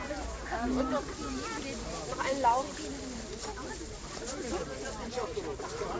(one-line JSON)
{"title": "Neukölln, Berlin, Deutschland - bags and money", "date": "2010-10-12 13:29:00", "description": "plastic bags and money at maybachufer market", "latitude": "52.50", "longitude": "13.42", "altitude": "39", "timezone": "Europe/Berlin"}